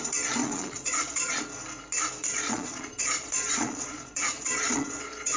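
Flat metal spatula scraping and stirring peanuts around a dry metal karai (wok), the nuts rattling against the pan in quick, irregular strokes of about three a second. The peanuts are being dry-roasted with no oil.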